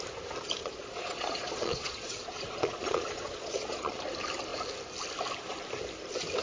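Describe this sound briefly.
Canoe paddling on calm river water: the paddle dipping and splashing, with dripping and irregular small clicks and a few sharper knocks.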